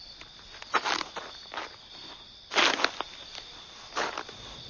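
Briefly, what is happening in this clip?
Outdoor ambience of insects chirping in a steady high trill.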